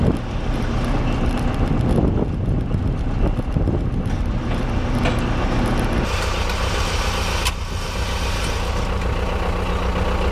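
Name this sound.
truck engine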